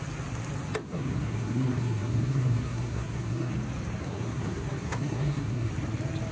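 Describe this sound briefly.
Oil and spice masala sizzling on a large iron tawa over a steady low rumble.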